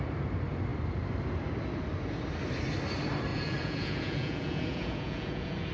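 Large four-engined military transport aircraft passing low overhead: loud, steady engine noise with a faint high whine about halfway through.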